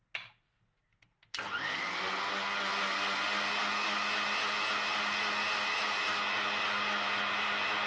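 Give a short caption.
A few knocks and clicks as the lid and steel jar of an electric mixer grinder are fitted.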